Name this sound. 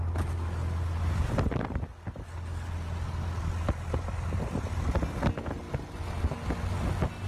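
aircraft engine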